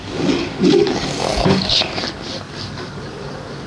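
Plastic Lego pieces clicking and rubbing as the Batmobile model's movable parts are handled. There are a few light clicks in the first two seconds, and then it goes quiet.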